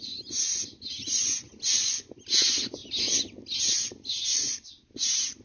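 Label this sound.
bird chicks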